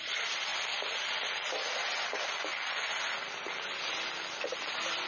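Datne fish pieces, rubbed with salt and turmeric, going into hot mustard oil in a wok and at once setting off a loud, steady frying sizzle with spattering oil. A few sharp clicks of the steel spatula against the pan come through the sizzle.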